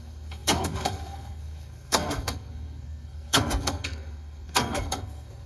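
Five sharp knocks, each a quick cluster of two or three strokes, about one every second and a quarter, over a steady low hum.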